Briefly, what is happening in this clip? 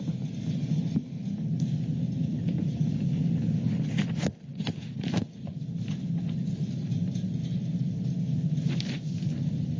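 Steady low hum of a meeting room picked up by open microphones, with a handful of short clicks and knocks from papers and objects being handled on the table while handouts are read.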